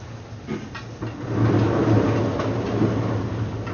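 Vertically sliding chalkboard panel being pushed up in its frame: a rumbling slide lasting about two and a half seconds, after a couple of light knocks.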